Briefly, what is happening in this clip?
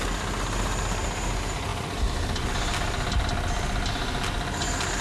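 Varsha 9 HP power weeder's single-cylinder diesel engine running steadily after a push-button electric start.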